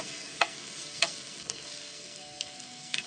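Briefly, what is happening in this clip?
Coated chicken pieces and rice cakes sizzling in hot oil in a wok.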